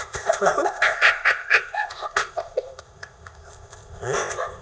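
A woman giggling and laughing, with close-up bites and chewing of a fried snack; another short burst of laughter near the end.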